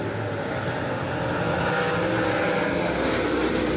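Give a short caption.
Street stock race car's V8 engine at racing speed, revving up and easing off again over and over as it laps the oval.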